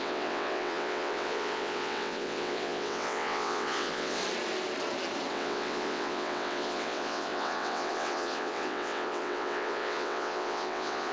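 Race pickup trucks' engines running at speed around an asphalt oval, a continuous drone that rises and falls in pitch as the trucks pass. It swells louder about three and a half seconds in.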